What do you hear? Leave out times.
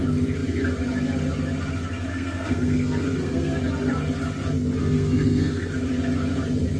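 Aquarium pump running: a steady low hum over an even wash of water noise.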